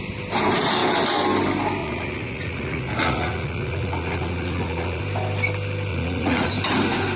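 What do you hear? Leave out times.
Demolition of an RV's interior.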